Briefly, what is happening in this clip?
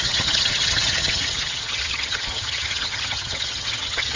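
Food deep-frying in hot oil: a steady sizzle with fine crackling.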